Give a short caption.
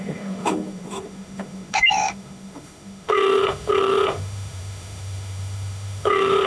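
Ringback tone of an outgoing mobile phone call, played quietly through the phone's loudspeaker.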